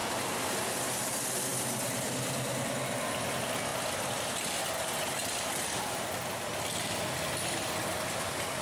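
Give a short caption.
Busy city-street traffic: cars and heavier vehicles idling and creeping along in congestion.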